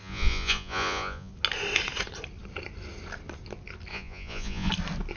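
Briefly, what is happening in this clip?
Close-miked chewing of a mouthful of spicy rice with melted smoked gouda, with scattered clicks and scrapes of a wooden spoon in a stainless steel frying pan.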